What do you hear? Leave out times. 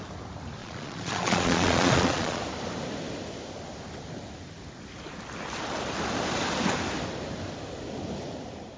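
Small waves washing up on a sandy beach.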